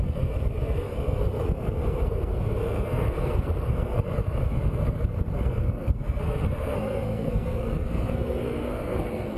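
Longboard rolling fast on asphalt on 69 mm, 78a urethane wheels: a steady roar of wheel noise with wind buffeting the microphone.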